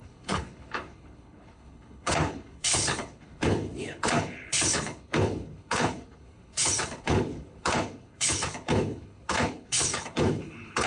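A quick series of sharp thunks from a chiropractic adjusting table as the chiropractor's hand thrusts drive into the patient's sacrum and lumbar spine. A couple come about half a second in, then they follow roughly twice a second to the end.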